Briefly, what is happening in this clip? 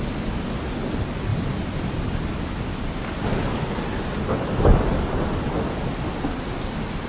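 Heavy rain falling steadily.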